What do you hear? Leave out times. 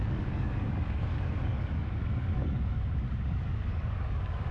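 A motor vehicle under way on a street.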